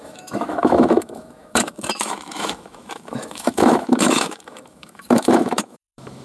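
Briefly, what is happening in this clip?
Short-handled shovel scraping up loose soil and stones and tipping them into a plastic bucket, about five scoops in a row, with stones clinking.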